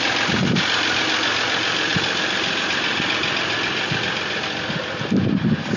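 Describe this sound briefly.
Ram 1500's 3.0-litre EcoDiesel V6 turbodiesel idling.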